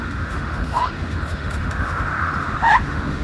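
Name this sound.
parrot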